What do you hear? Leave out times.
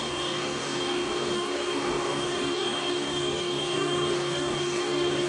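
Panasonic Jet-Flo MC-6220 upright vacuum cleaner running steadily while pushed back and forth over carpet, a continuous motor rush with a steady high whine on top.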